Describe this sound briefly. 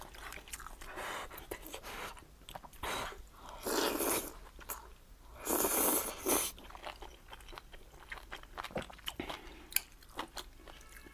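Close-miked eating sounds: chewing and slurping spicy hot-pot noodles and meat, with many small wet clicks and several louder slurps.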